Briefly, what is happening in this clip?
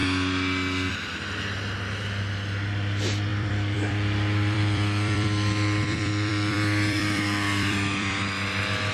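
Several vintage two-stroke snowmobile engines running at race speed, their pitches rising and falling as the sleds circle and pass.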